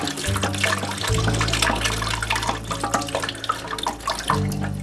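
Water left in a toilet tank pouring out through the loosened fill-valve opening into a plastic bucket, splashing and trickling. The stream tapers off and grows quieter toward the end as the tank drains.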